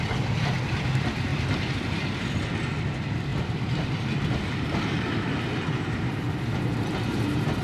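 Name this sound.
steam train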